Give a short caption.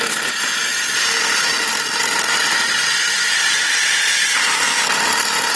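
A turning tool cutting inside a monkey puzzle wood vase spinning on a wood lathe.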